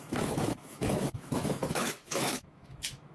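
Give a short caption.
A run of sharp clicks and knocks with rustling between them.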